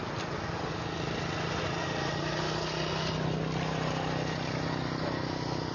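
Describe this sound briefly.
A motorbike engine passing on the road.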